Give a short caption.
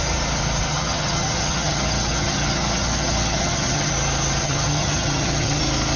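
Portable band sawmill running and cutting a log: a steady engine drone with the hiss of the band blade in the wood.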